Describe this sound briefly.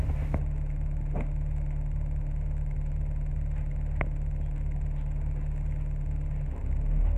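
Sheffield Supertram tram standing at a stop, its onboard equipment giving a steady low hum broken by a few sharp clicks.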